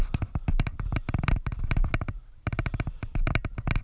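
Footsteps and clothing rustle of someone walking over grass and dirt, with a body-worn camera jostling: a dense run of irregular thumps and crackles that pauses briefly about two and a half seconds in.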